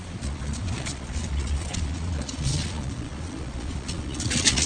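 Soft rustling and patter on dry grass and leaves, with a brief louder scuffle near the end, over a low outdoor rumble.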